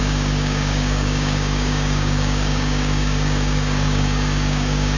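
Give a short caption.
Steady, unchanging hiss with a low hum underneath and no distinct events: background room and recording noise.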